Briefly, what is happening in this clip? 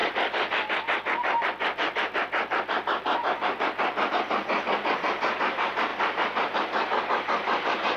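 Steam locomotive working hard under load, its chimney exhaust coming as fast, even beats, most likely LNER Q6 0-8-0 No. 63395, a two-cylinder freight engine.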